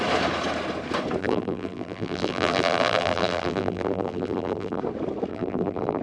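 A load of large stones sliding and clattering out of a tipping dump truck bed onto a rock pile, in heavy surges, with an engine running steadily underneath.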